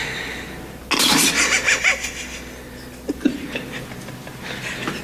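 A man's short, breathy laugh in several quick pulses, starting about half a second in and lasting about a second, followed by quiet with one small vocal sound near the middle.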